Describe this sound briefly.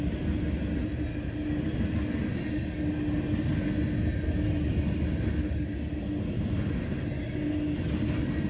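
Tank cars of a crude oil freight train rolling past on the rails: a steady, loud rumble of wheels on track with a steady hum running through it.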